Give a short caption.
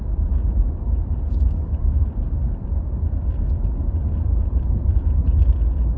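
Steady low rumble of a car driving at road speed, heard from inside the cabin, with a few faint clicks.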